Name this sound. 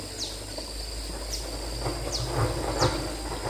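insects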